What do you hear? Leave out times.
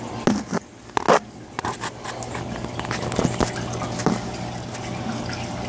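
Aquarium water trickling and dripping over a steady low hum, broken by several sharp knocks and clicks.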